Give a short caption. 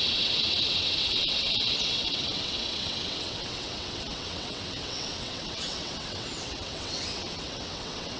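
Insect chorus.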